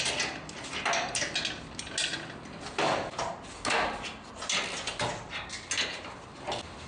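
Irregular metal clanks and knocks from hand tools on the steel bars of an ATV shipping crate as it is unbolted and taken apart; the loudest knocks come a little after two and a half and three and a half seconds in.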